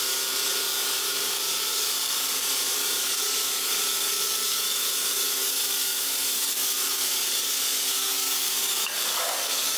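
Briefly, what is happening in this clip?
Hydraulic pump of a Strippit LVD 165-ton CNC press brake running steadily: a continuous hum and whine over a hiss.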